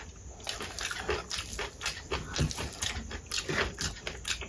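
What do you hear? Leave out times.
Close-miked chewing and crunching of a mouthful of rice with crispy shoestring potato fries (jhuri aloo fry): many irregular crunches and mouth clicks.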